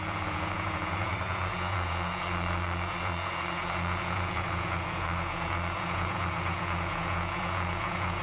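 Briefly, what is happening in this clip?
Drone motors and propellers humming steadily in flight.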